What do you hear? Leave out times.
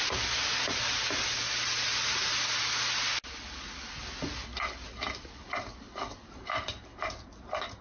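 Grated carrots sizzling in ghee as a wooden spatula stirs them, with a few scrapes against the pan.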